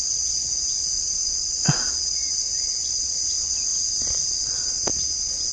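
Steady, high-pitched chorus of insects buzzing without a break, with a couple of faint knocks from handling. The whole sound cuts out for an instant near the end.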